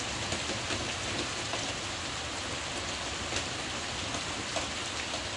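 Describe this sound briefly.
Heavy rain falling on the roof, heard from inside: a steady hiss with individual drops ticking through it.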